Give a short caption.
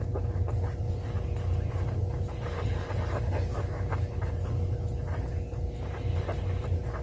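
Wooden stick stirring and scraping JB Weld two-part epoxy on a piece of cardboard: faint, irregular scratching. A steady low hum sits under it.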